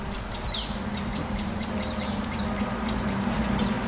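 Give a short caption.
Outdoor ambience.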